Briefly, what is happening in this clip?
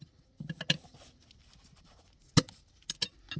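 Irregular metallic clinks and knocks from a wheel and tools being handled while a new tyre is fitted to its rim, one sharp knock late on the loudest.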